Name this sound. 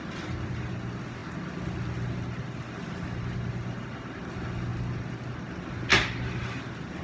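bakery oven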